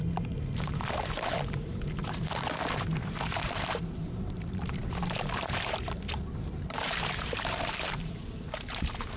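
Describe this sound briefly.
Wet sand-cement crumbled by hand into a basin of water, with repeated irregular splashes and sloshes as handfuls of gritty sand pour back into the water.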